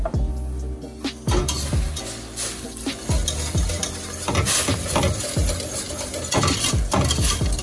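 Wire balloon whisk beating a foamy beer-based sauce in a stainless steel pot, in quick, uneven strokes, the wires scraping and clicking against the metal sides through the sloshing liquid.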